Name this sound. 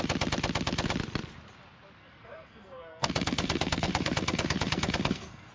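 machine gun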